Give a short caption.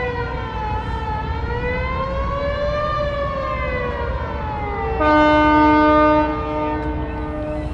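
Boat horns and whistles sounding a salute.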